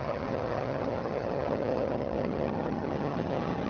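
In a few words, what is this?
tram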